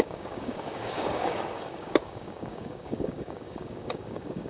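Plastic motorcycle gauge housing and its clear lens being handled and pressed together by hand: light rubbing and rustling with three sharp plastic clicks, the loudest just after the start, others about two and four seconds in.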